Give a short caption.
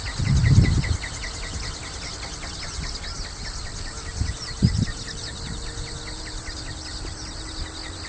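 Insects chirping in a fast, even pulse over a steady high trill.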